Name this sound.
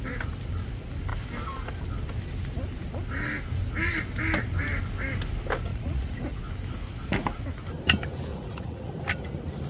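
animal call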